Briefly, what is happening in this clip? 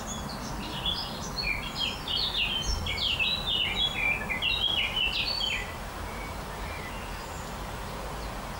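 Songbird singing in three bouts of rapid, high twittering phrases, with pauses between them, over a steady low background rumble.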